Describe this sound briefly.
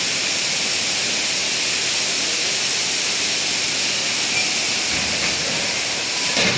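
Steady roar of a river in flood, rushing water filling the sound.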